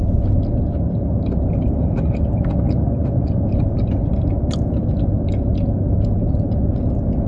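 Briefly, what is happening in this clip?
Close-up chewing of fried chicken livers and gizzards, with small mouth clicks scattered throughout, over a steady low hum in the car cabin.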